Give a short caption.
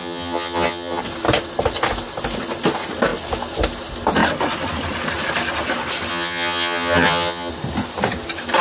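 Dishes and cutlery clinking and clattering as they are handled.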